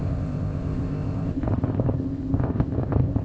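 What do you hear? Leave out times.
Small Tohatsu outboard motor running steadily at cruising speed, pushing a dinghy across choppy water.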